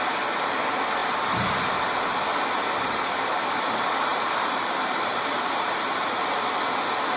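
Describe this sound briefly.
Hot-air rework station blowing a steady hiss of hot air through its nozzle, desoldering the network controller chip from a laptop motherboard.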